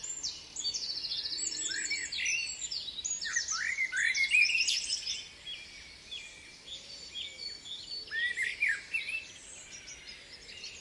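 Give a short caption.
Several songbirds singing at once, a busy chorus of quick chirps and whistled phrases, with a rapid trill now and then.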